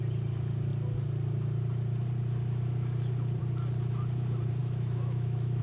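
Side-by-side UTV engine running at a steady pitch, neither revving up nor slowing.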